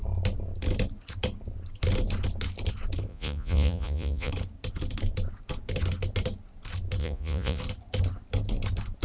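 Typing on a computer keyboard: a quick, uneven run of keystrokes, with a steady low hum underneath.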